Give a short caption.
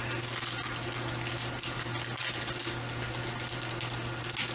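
Plastic candy wrapper crinkling with irregular crackles as it is handled and opened, over a faint steady low hum.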